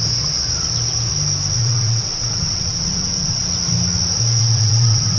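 Crickets chirping as a steady high-pitched trill, over a low hum that wavers in strength.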